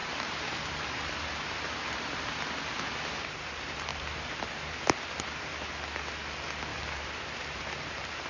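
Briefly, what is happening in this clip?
Steady rain falling on cedar trees and stone paving.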